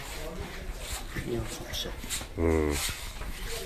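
A man's short wordless vocal sound, one low drawn-out tone a little past halfway, over faint room noise with a few light clicks.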